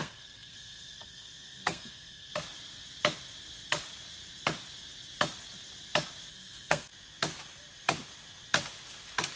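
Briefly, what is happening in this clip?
Insects chirring steadily.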